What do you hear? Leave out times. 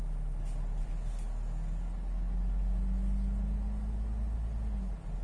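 Bus engine heard from inside a double-decker bus, idling with a steady low hum.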